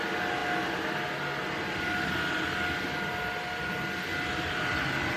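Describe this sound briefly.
Samsung Jet 60 Flex cordless stick vacuum running at a steady pitch, with a high motor whine over rushing air, as its floor brush is pushed across a hard floor.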